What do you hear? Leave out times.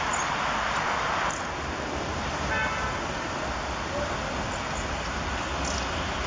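Long-tailed tits giving short, very high, thin calls at irregular intervals over a steady background rumble.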